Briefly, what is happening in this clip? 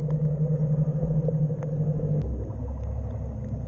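Muffled underwater sound from a submerged action camera.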